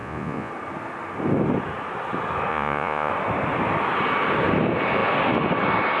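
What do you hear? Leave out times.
Airbus A321-200 airliner's jet engines on landing approach, passing low overhead.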